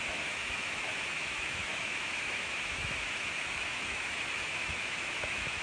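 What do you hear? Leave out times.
Steady hiss of room tone and recording noise, with a few soft low thumps from footsteps and handling as the camera is carried through the rooms.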